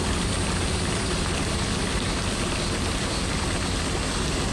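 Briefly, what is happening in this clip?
Steady, even outdoor background hiss with a few faint ticks.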